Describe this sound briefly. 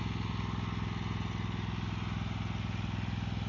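Gas pressure washer engine running steadily. A foam cannon's spray hisses in four stretches as the trigger is squeezed.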